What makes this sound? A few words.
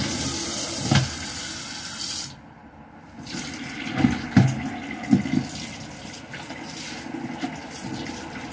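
running water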